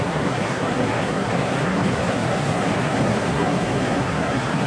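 Sea surf churning and washing over the rocks: a steady, unbroken rush of water.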